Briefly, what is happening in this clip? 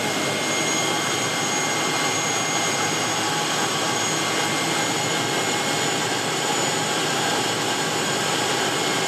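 Single-engine floatplane's engine and propeller running steadily, heard from inside the cockpit as the plane taxis on the water.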